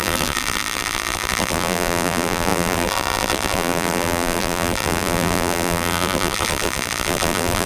chapelle bethleem ile de la réunion
forêt de bambou gros plan
Reunion, 28 July 2010, 16:53